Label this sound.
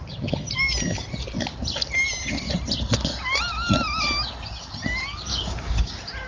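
puppy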